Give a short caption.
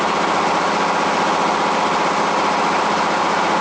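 Circular sawmill's power-unit engine idling steadily between cuts, the saw not under load.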